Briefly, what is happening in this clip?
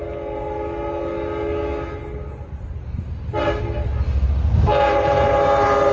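Long Island Rail Road train sounding its horn for a grade crossing: two long blasts, a short one and a final long one, the first faint.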